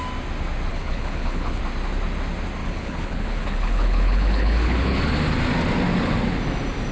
三星鄉義德村, Yilan County - Parking lot
In front of the convenience store, Parking lot, Rainy Day, Small village, Traffic Sound
Sony PCM D50+ Soundman OKM II